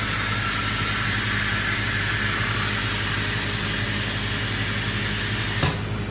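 Silk screen printing machine giving a steady hiss over a low hum, broken by one sharp click about five and a half seconds in, after which the hiss drops away and only the hum remains.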